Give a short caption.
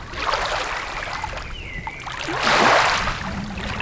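Small lake waves lapping against the shore.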